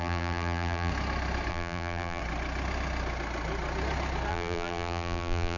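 Mahindra Bolero engine running steadily at low revs as the vehicle crawls along concrete wheel tracks.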